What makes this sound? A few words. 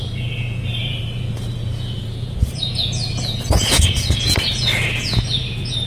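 chirping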